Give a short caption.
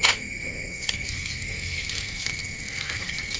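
Crickets chirping steadily, with a few sharp knocks.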